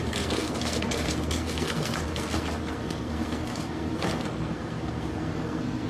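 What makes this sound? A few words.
frying pan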